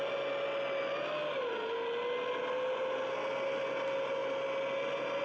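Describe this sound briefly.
Radio-controlled model tracked jaw crusher running on its electric motors and gearing: a steady whine over a noisy hiss.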